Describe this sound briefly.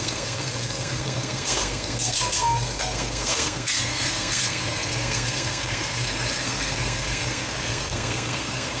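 Curry cooking in a pot, sizzling and bubbling over a steady low hum, with several sharp knocks and clinks.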